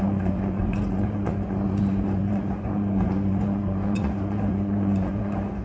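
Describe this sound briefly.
Midea front-loading washing machine in its wash cycle. The motor hums steadily while the drum turns, and the wet clothes are lifted and dropped with a sloshing noise and faint soft knocks.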